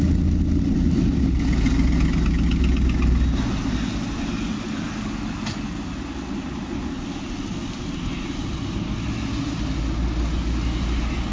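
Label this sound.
pickup truck engine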